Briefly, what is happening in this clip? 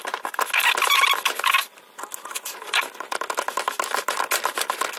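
Hands handling and working on a plastic RC car chassis and its small parts: irregular clicks, taps and scratching in short clusters with brief pauses between them.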